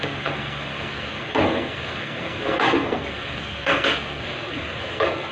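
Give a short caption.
Food sizzling in a frying pan.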